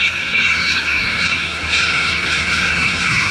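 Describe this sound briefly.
Jet aircraft passing near the airport.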